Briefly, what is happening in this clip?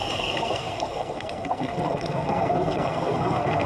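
Scuba diver breathing through a regulator underwater.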